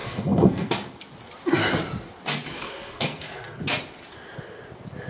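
Footsteps in wellington boots scuffing over a rubble-strewn concrete floor, with irregular scrapes and a few sharp knocks, inside a narrow concrete bunker passage.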